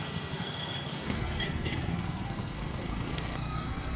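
Roadside traffic noise with a low rumble and scattered voices. About one and a half seconds in it changes abruptly and gets louder, with more low rumble.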